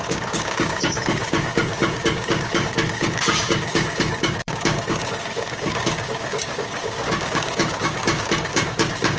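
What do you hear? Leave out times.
Motor-driven sheet-metal shearing machine running and chattering as its blade chops through a steel trowel blank along a marked outline.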